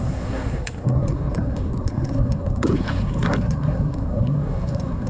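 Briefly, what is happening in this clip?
Baitcasting reel being cranked to retrieve a buzzbait, with small metallic clicks and rattles from the reel and rod in hand.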